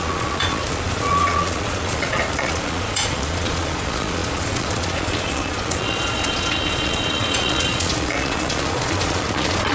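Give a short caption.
Sabudana (tapioca sago) pancake frying in oil on an iron tawa, sizzling steadily, with scattered clicks and scrapes of a silicone brush and metal spatula against the pan.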